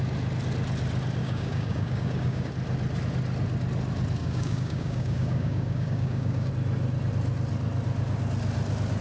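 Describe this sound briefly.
Freight train of tank cars rolling slowly past, wheels clicking over the rail joints.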